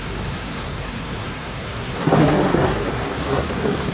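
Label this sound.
thunderstorm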